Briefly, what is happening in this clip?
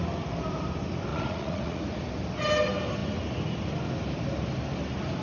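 Steady low background noise of distant road traffic.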